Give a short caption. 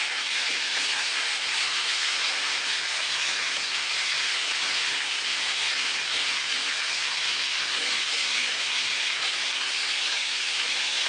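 Chicken pieces frying in hot oil in a grill pan.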